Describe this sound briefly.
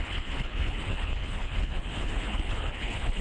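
Wind blowing hard across the microphone: a steady, heavy rumbling noise with a few brief knocks.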